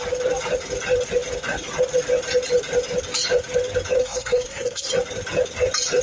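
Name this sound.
motor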